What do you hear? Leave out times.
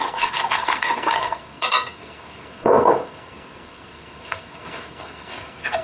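A round metal scone cutter scraping in a bowl of flour and clinking against the bowl.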